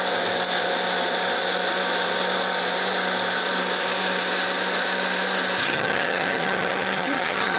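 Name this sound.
blender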